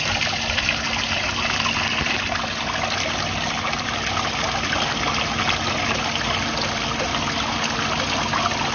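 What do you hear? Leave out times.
Water and vinegar flush solution trickling and splashing from the outboard's tell-tale outlet back into the tub, driven by a submersible utility pump that hums steadily underneath.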